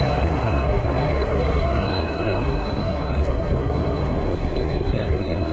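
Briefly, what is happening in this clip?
Passenger train rolling slowly into a station, heard from the coach door: a steady rumble and rattle of wheels on the rails, with a thin, steady high whine above it.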